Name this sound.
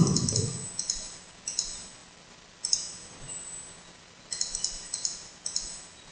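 computer mouse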